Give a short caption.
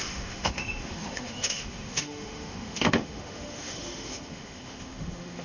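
Long metal skewers clinking and scraping against a metal tray as roasted lamb is worked off them, with a few sharp knocks.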